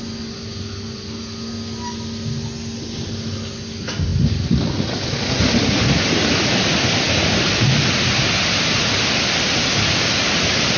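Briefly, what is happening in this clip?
Dairy yard flood wash releasing: a low steady hum with a thump.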